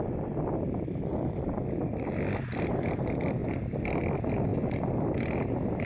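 Yamaha Raptor 700 quad's single-cylinder engine running as it is ridden, with wind noise on the microphone. A higher engine note comes and goes repeatedly from about two seconds in.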